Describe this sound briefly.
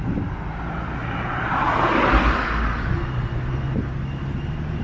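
Road traffic on the street alongside: cars driving past one at a time over a steady low rumble, with three passes swelling up and fading away.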